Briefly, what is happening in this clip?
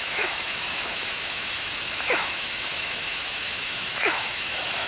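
Nitrogen plastic welder hissing steadily as gas streams from its heated nozzle, with the airflow turned down to about 10 litres per minute, while a polypropylene rod is welded into the plastic tab.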